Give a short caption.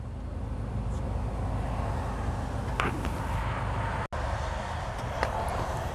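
Steady rumble inside a lorry cab: the truck's diesel engine running as it creeps along in stop-and-go motorway traffic.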